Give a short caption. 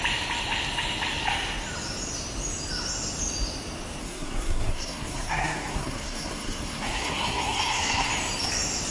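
Forest daytime ambience.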